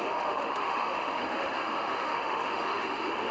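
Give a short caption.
Model train running along the track: a steady rolling rumble of the coach's wheels on the rails, heard from a camera riding on the coach.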